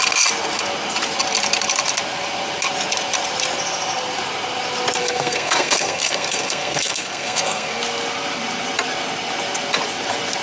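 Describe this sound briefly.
Scattered clicks and metal knocks as a floor jack is worked to lower the car.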